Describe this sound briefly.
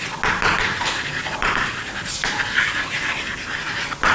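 Chalk writing on a blackboard: sharp taps of the chalk against the board, coming in small groups of two or three, with faint scratching between them.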